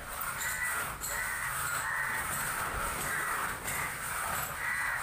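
Crows cawing over and over, about two calls a second.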